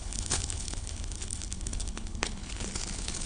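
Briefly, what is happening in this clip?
Burning cigarette tip crackling as it is drawn on: a faint, irregular scatter of sharp little crackles over a soft hiss.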